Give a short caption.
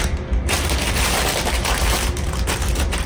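Packaging crinkling and rustling as it is handled, with many small sharp crackles, as an item is unwrapped.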